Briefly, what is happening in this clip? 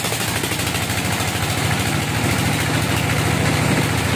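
Sawmill band saw and its drive engine running steadily, a loud continuous mechanical hum with a low drone, as the blade saws a teak log on the log carriage.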